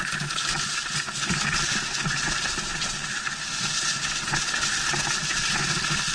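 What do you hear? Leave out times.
Mountain bike riding fast down a rough forest singletrack: tyres running over dirt, stones and dry leaves.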